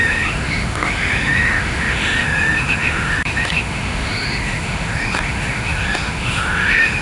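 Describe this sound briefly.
Distant flock of geese calling: many overlapping honks over a faint low background hiss of wind.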